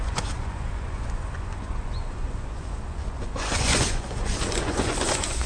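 A tarpaulin cover rustling as it is dragged off a hedge cutter, loudest about three and a half seconds in, with crackling after it.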